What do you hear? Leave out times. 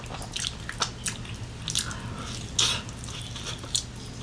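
Close-miked biting and chewing of crispy KFC fried chicken: many small irregular crunches and mouth clicks, over a steady low hum.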